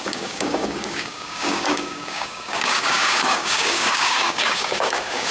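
Plastic lamination film rustling and crinkling as it is pulled by hand over the metal guide rod of a cold laminator, with irregular light knocks and clicks from the handling.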